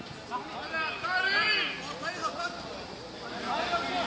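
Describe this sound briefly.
Players shouting during a small-sided football match.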